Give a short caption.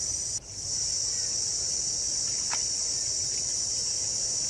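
A steady, high-pitched insect chorus, dropping out for an instant several times.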